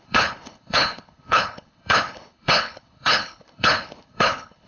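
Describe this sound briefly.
Hand rounding hammer striking hot steel bar on an anvil.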